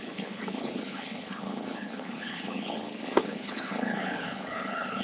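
Domestic cat purring steadily, close up. A sharp click comes about three and a half seconds in and a louder one near the end.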